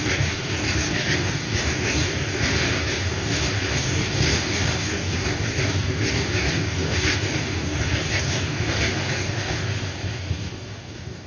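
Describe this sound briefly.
A rake of BCNA covered goods wagons rolling past at speed: a steady rumble with repeated clatter of wheels over rail joints.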